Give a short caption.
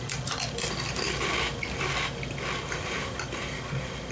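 Crinkly snack bag rustling and a puffed black bean veggie snack crunching as it is eaten: bursts of crackle.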